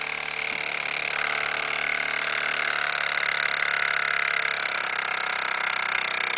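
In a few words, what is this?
steam engine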